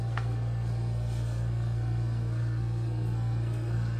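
Steady low hum of a portable air conditioner running, with one faint click about half a second in.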